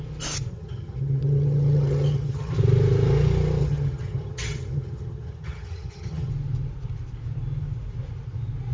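Two sharp taps of a phone's glass screen being set down and pressed on a rubber work mat, a loud one about half a second in and a softer one near the middle, over a low steady rumble.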